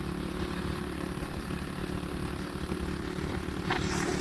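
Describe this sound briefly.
Motorcycle engine running at a steady, even pitch while riding, with wind rushing over the microphone.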